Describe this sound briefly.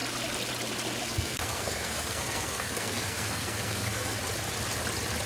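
Water from a small garden-pond waterfall splashing and trickling steadily over stacked stones into the pond.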